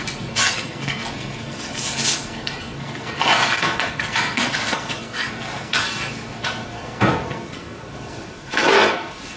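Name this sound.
running water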